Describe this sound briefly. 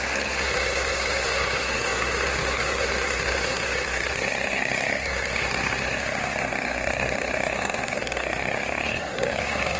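Two-stroke chainsaw running at high speed under load, ripping lengthwise through a palm log.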